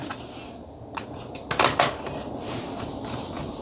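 Small plastic clicks and taps as a Sony Vaio laptop's bottom hard-drive bay cover is pressed back into place. The two sharpest clicks come close together about two seconds in.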